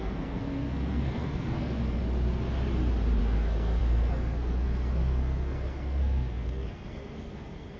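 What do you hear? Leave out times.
Road traffic passing close by: the engines and tyres of cars going past.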